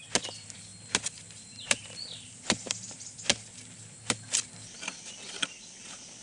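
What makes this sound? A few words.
hoe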